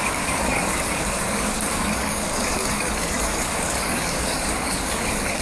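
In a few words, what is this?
rooster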